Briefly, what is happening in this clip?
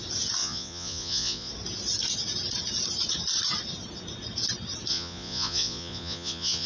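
A knife cutting through a whole salmon's scaly skin and flesh.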